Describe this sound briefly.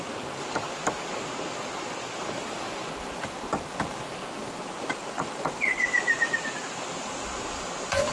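Sharp wooden knocks on a bamboo pole ladder in irregular runs.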